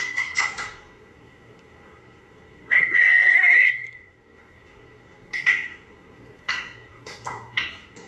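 An African grey parrot and its owner exchanging calls: a quick run of clicks, then one long whistle held near a single pitch and rising slightly at the end, then several short sharp calls.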